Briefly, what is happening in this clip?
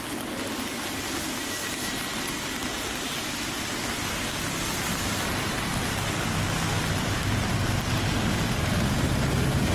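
Wet city street ambience: rain falling on paving and traffic tyres hissing on a wet road.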